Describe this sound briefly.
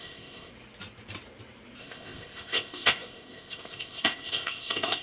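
Stainless-steel pressure cooker lid being twisted open and lifted off after the steam has been let out.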